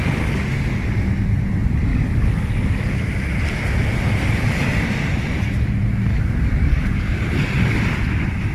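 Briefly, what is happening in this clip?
Small waves washing up a sandy beach.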